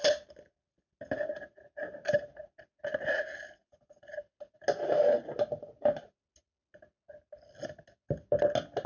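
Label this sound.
adhesive tape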